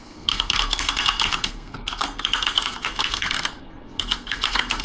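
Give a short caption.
Typing on a computer keyboard: quick runs of keystrokes in about half a dozen bursts, with short pauses between them.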